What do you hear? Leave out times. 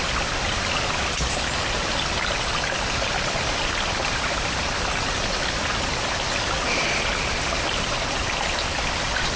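Steady soft hiss of a small forest stream.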